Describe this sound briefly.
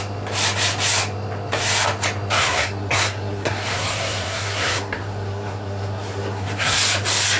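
Hand sanding a primed wooden drawer front with a 400-grit sanding block, in bursts of quick back-and-forth strokes, to smooth it between primer coats.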